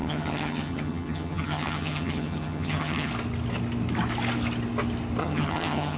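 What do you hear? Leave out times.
An engine running steadily with an even hum, under scattered light clatter.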